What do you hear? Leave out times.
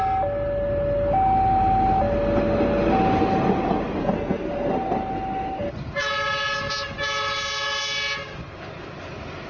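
Diesel locomotive horn sounding a long blast.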